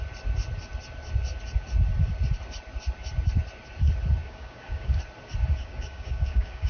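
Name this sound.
colored pencil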